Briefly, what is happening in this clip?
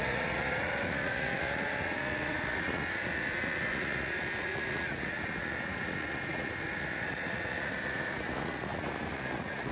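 Honda CBR1000RR Fireblade's inline-four engine under hard acceleration and braking on track, its pitch climbing through the gears and falling again several times. Heavy wind rush over the microphone runs under it.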